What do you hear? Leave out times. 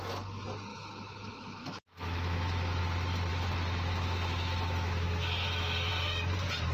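JCB 3DX backhoe loader's diesel engine running steadily, with metallic rattles and knocks from the machine.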